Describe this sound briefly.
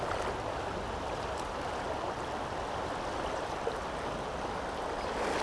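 Shallow river water rushing steadily over stones and weed.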